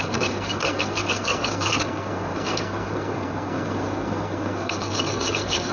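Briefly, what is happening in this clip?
Quick runs of rubbing or scraping strokes in two spells.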